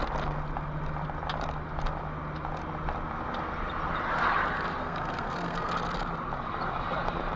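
A vehicle's engine and road noise while driving in city traffic, recorded by a dashcam: a steady low engine hum with light clicks and rattles.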